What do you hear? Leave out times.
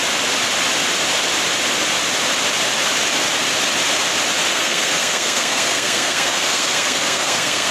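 Waterfall pouring: a loud, steady rush of falling water.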